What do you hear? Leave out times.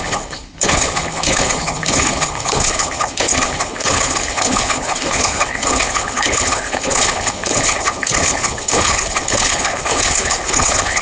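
Yamaha Jupiter single-cylinder four-stroke engine being cranked over with its spark plug removed, turning freely in a fast run of even pulses. This is a check that oil now reaches the cylinder head after a blocked oil passage was cleared.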